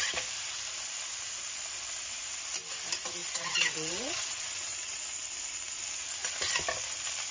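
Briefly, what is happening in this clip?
Chicken pieces sizzling in hot oil in a frying pan, frying to half-cooked, with a steady hiss. A spatula scrapes and clicks against the pan a few times as the pieces are stirred and scooped out to drain.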